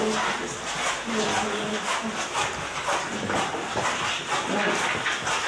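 Indistinct low chatter of several people, in short broken snatches, with scattered small knocks and shuffling as people move about the room.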